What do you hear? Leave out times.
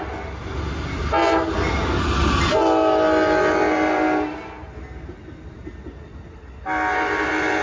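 Amtrak passenger train's diesel locomotive air horn sounding a series of long and short blasts as it approaches a grade crossing, over the low rumble of the train rolling past.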